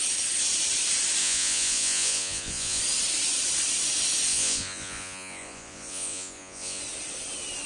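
High-speed air-turbine dental handpiece with water spray cutting a model incisor, a steady hiss with a high whine that slides down in pitch several times. It gets quieter about four and a half seconds in.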